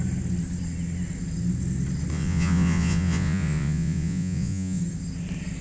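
A vehicle engine running low and steady as it backs up on a chain pull, swelling a little in the middle, with a few faint clicks. Crickets chirp in a steady high buzz throughout.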